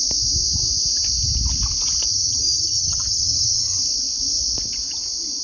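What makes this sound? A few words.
insects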